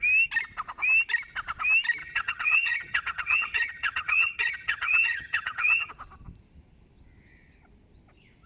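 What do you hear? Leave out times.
Grey francolin calling.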